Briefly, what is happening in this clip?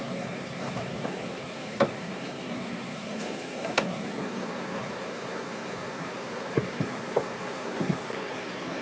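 Steady hum of a running workshop machine, with a few sharp knocks.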